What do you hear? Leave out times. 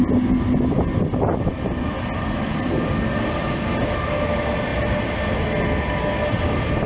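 Freight train hauled by SNCB class 13 electric locomotives passing close by.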